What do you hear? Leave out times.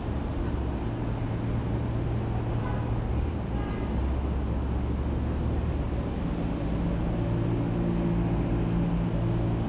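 City traffic and road noise heard from a moving car: a steady low engine and tyre rumble whose hum shifts in pitch now and then.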